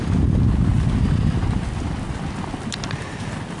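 Wind buffeting the microphone: a low rumble, strongest in the first two seconds and then easing off, with a couple of faint clicks about three seconds in.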